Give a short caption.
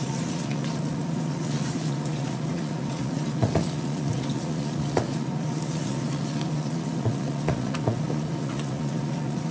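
Pancake batter being mixed by hand in a bowl: soft wet stirring with scattered light, irregular taps of the utensil against the bowl, over a steady low hum.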